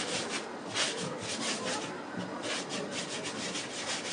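Hands rolling pieces of dough on a flour-dusted worktop: quick swishing rubs in runs of several strokes a second, with a short pause partway through.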